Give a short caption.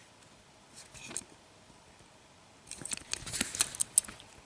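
Fingers handling and turning a small 1:64 diecast toy truck, making faint scattered clicks and rubbing.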